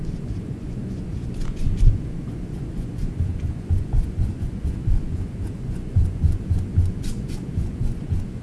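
Paintbrush scrubbing back and forth across a stretched canvas. The strokes make an irregular run of soft low thumps, several a second from about one and a half seconds in, over a steady low hum.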